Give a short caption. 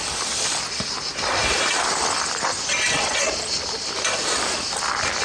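A rake scraping dry pine needles across dirt ground in repeated irregular strokes, gathering them up to go into a wheelbarrow.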